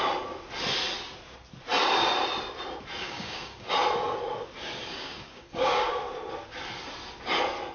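A man breathing hard from burpees, winded: about six heavy, noisy exhalations a second or two apart as he catches his breath.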